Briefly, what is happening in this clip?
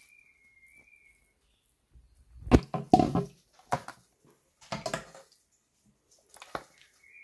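A metal ladle knocking and scraping in a steel cooking pot.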